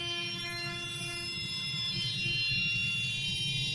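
Steady, unbroken buzz from a ThyssenKrupp (formerly Dover) elevator car, the tone known as the "Dover buzz": one held note with overtones, annoying to listen to.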